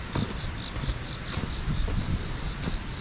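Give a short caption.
Insects trilling in a steady, high, pulsing chorus.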